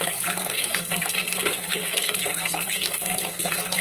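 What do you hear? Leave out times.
A steady stream of water pouring into a container already full of water, splashing continuously on the surface.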